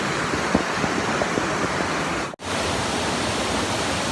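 Steady rush of flowing river water beneath a wooden footbridge, with a few light clicks about a second in. The sound cuts out for an instant just past halfway.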